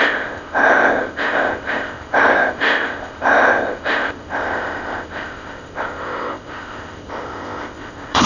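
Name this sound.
breathing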